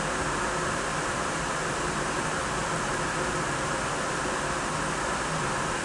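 Steady, even background hiss with no distinct sound events: room tone and microphone noise.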